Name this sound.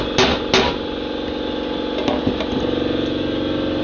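hammer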